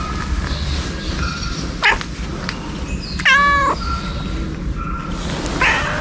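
A cat meowing twice. The first call, about two seconds in, is short and sharp. The second, about a second later, is longer and louder: it drops steeply in pitch, then holds.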